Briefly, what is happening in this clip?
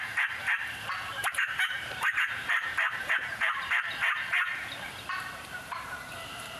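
Turkey calling.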